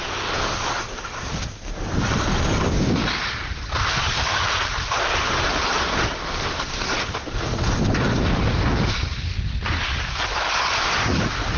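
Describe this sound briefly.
Skiing-or-riding edges carving and scraping through snow on a fast downhill run.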